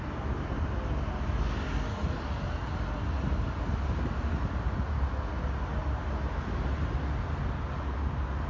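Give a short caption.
Road traffic inside a road tunnel, heard from an open-sided vehicle: a steady, loud low rumble of engines and tyres.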